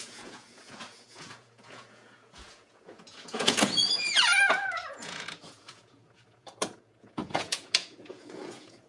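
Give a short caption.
A door being unlatched and opened, with scattered clicks and knocks.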